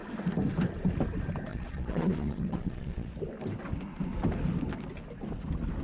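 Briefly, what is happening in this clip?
Wind buffeting the microphone on a small fishing boat at sea, with an uneven rumble and scattered knocks and clicks.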